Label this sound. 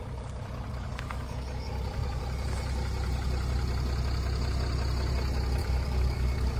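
diesel engine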